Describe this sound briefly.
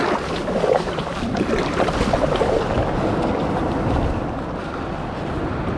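Paddle strokes and water splashing with wind on the microphone.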